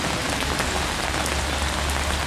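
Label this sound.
rain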